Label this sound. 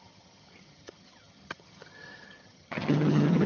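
gunfire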